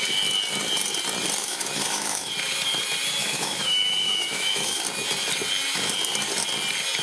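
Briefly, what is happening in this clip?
Electric hand mixer running with a steady high whine, its beaters creaming butter and sugar in a bowl for a cake batter.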